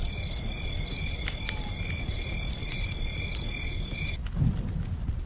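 Insects chirping: a high, regular pulsing trill, about three pulses a second, that stops about four seconds in, over a steady low rumble with scattered faint clicks.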